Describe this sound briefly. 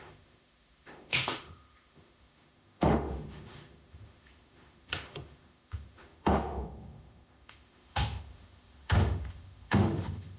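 Meat cleaver chopping a raw goose into pieces on a wooden cutting board: a run of heavy, irregular thunks as the blade goes through the carcass and hits the board, many of them in quick groups.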